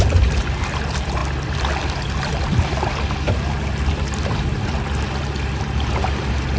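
Gentle water lapping and sloshing at the surface beside a small boat, over a steady low rumble. There is a single knock about three-quarters of half a second in.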